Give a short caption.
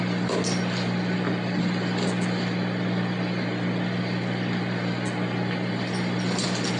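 A puppy playing with a plush toy on a rug, heard as a few faint clicks and light knocks.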